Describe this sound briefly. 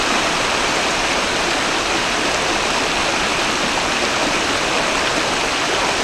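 Mountain stream babbling steadily over its bed: an even, unbroken rush of flowing water with no change in level.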